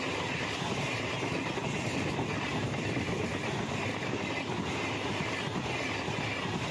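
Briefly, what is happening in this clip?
Express passenger train hauled by a WAP-7 electric locomotive passing at speed without stopping, its coach wheels clattering rhythmically over the rail joints.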